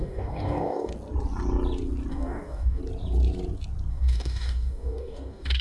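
Deep, repeated cooing of a dove in short phrases over a constant low rumble on the microphone, with two brief high bird calls later on.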